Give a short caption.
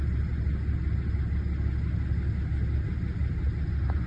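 A steady low rumble with no clear pitch, even in loudness throughout.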